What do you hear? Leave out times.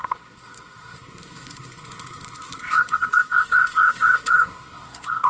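Zebra dove (local perkutut) giving its rattling 'kerot' call.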